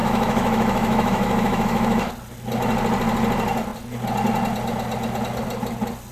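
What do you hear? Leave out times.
Serger (overlock sewing machine) running steadily as it overlocks the seams of a knit beanie.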